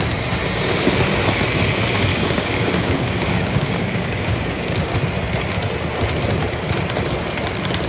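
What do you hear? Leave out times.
N-scale model freight train rolling past on its track.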